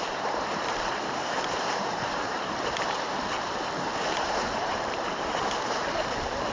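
Shallow, fast-flowing river water rushing steadily.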